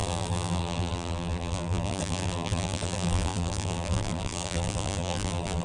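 Small ground fountain firework spraying sparks with a steady hiss, joined about two seconds in by dense, irregular crackling pops.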